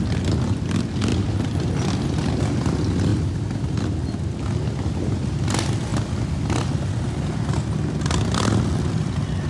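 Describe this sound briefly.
Motorcycle engines running with a steady low rumble, with a few brief sharp knocks scattered through it.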